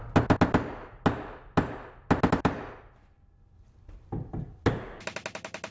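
Hammer blows on a steel wedge in the eye of a hatchet head, driving it down into the wooden handle: sharp, ringing metal strikes, some single and some in quick groups of two or three. A short quiet pause follows, then a few softer knocks, and near the end a fast, even run of many rapid strikes.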